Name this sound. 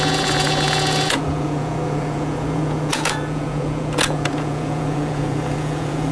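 cassette recorder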